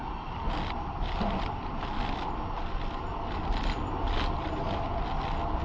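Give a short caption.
Tram running along the track, heard from on board: a steady rumble with frequent, irregular clicks and rattles.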